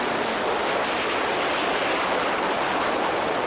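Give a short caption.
Free-fall wind rushing over the camera flyer's microphone during a tandem skydive, a steady dense rush.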